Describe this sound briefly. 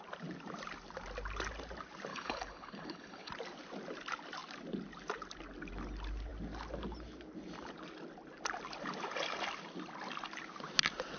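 Water lapping at the lake's edge, with scattered small ticks and handling clicks during a slow lure retrieve. Now and then there is a low rumble of wind on the microphone.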